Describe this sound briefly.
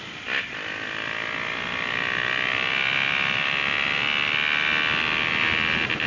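Motorcycle engine accelerating.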